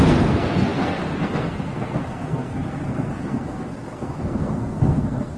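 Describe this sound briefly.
Thunder.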